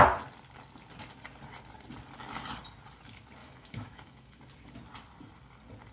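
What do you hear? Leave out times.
Plastic spoon stirring sliced sausages in thick tomato sauce in a metal saucepan, with soft scrapes and taps against the pan.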